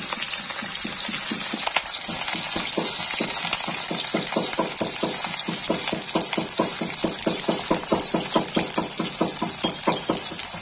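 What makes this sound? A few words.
frying onions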